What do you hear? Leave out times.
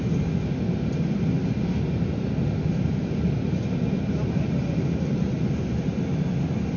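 A city bus heard from inside the cabin while it drives: a steady low engine and road rumble.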